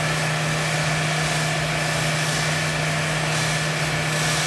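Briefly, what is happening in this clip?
Steady hum and hiss of a servo-hydraulic loading system, its pump and actuator running continuously to cycle load on a concrete girder in a fatigue test.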